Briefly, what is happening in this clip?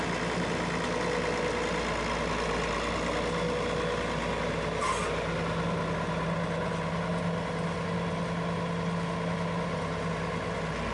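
1972 Allis-Chalmers 200 tractor's 4.9-litre six-cylinder diesel engine running at a steady speed as the tractor drives about.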